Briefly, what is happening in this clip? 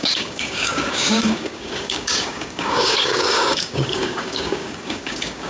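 Close-miked eating sounds: chewing and biting food, with many short light clicks of cutlery against dishes.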